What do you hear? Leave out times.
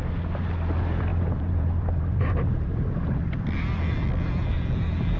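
Yamaha SHO jet ski engine running slow with a steady low hum, under heavy wind buffeting on the microphone.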